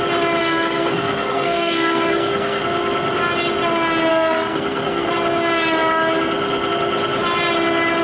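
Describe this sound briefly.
A 3-row drainer and scrubber fiber-processing machine running, its rotating rollers giving a steady whine made of several pitches that waver together in a regular repeating cycle.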